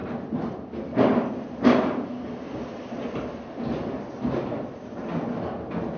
Most / Bridge 3 rec. Rafał Kołacki